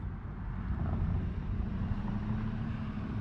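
A motor vehicle's engine running nearby: a low rumble that grows louder about half a second in and settles into a steady low hum.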